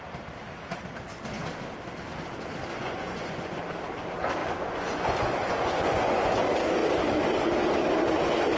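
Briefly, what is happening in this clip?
Ichibata Electric Railway 3000-series two-car electric train approaching and going past.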